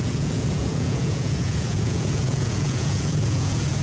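A steady, unbroken low mechanical drone with hiss, like a motor running.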